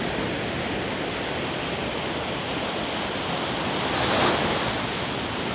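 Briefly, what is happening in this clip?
Ocean surf: a steady rush of waves breaking on the shore.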